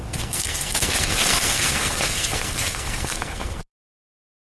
Plants rustling
Cup dragged through a bunch of plants. Rustling leaves, sound deep, similar to fire or wind, bending, twigs brushed. Recorded with a zoom H6 recorder/ microphone on stereo. Recorded in South Africa Centurion Southdowns estate. This was recorded for my college assignment.
brushing, bush, field, field-recording, fire, foliage, forest, leaf, leaves, nature, OWI, plants, plants-rustling, rustle, rustling, storm, tree, trees, twig, wind